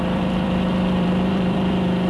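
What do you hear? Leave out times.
Helicopter engine and rotor running, a steady droning hum.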